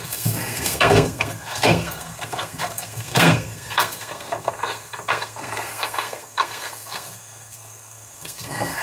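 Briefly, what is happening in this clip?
Irregular knocks, clinks and scrapes of tools and metal fittings as a new two-handle faucet is fastened to a laundry tub from underneath.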